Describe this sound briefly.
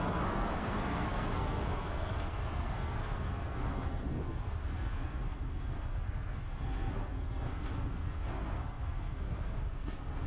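Wind rushing over the microphone of a road bike ride, a constant deep rumble.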